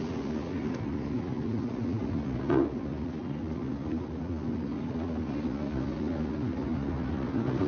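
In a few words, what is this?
hum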